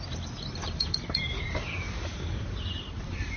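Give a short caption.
Small plastic tick-remover hooks clinking against a ceramic dish as a hand picks them up and moves them.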